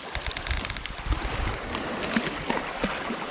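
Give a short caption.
Lake water splashing and sloshing as a dog swims.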